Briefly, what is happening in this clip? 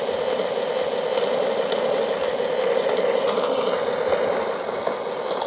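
Steady rain falling, a dense unbroken patter of drops.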